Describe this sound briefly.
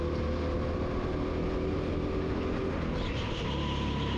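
Indoor go-kart's motor running under throttle, its pitch rising and falling through the lap, with tyres squealing briefly in several corners.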